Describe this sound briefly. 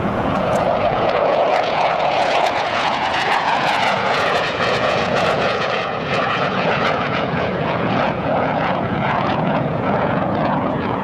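Jet aircraft engine noise: a continuous loud rush with a slowly sweeping, phasing tone running through it.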